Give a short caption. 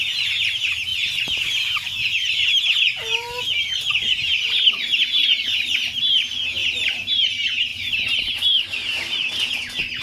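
A flock of young gamefowl chicks peeping without a break, many high chirps overlapping.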